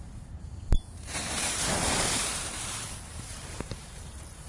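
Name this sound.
firecracker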